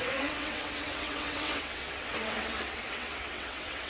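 Phomemo M110 thermal label printer feeding out a label: its paper-feed motor gives a faint, steady whine that stops a little under two seconds in, followed by a brief second whir about half a second later.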